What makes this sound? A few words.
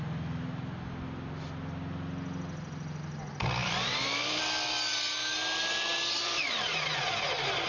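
miter saw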